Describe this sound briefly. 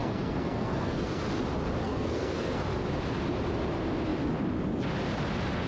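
Loud, steady rush of wind over a wingsuit flyer's camera microphone in freefall and flight, the hiss swelling and easing a few times.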